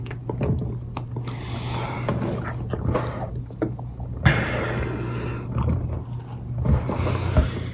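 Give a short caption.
Close-miked chewing and biting of a fast-food burger and fries: wet mouth clicks and soft crunches.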